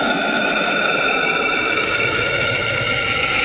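Saturn's "sound" as presented in space-sound videos: radio emissions from the planet converted into audio. It is a steady hissing drone with faint whistling tones, one of which slowly rises in pitch.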